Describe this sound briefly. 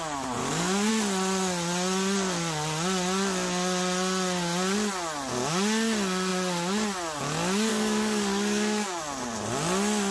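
Echo 2511 top-handle two-stroke carving chainsaw with an 8-inch carving bar, running at high revs while cutting into wood. Its engine pitch drops and recovers several times.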